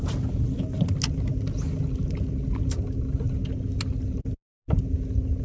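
Boat motor running steadily: a low rumble with a constant hum, with a few faint clicks on top. The sound cuts out briefly just past halfway.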